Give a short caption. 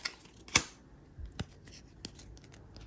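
Trading cards being handled and flipped through in the hand: faint scattered clicks and short scrapes of card edges against each other.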